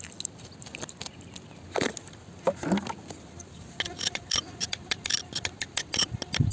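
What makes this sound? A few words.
pick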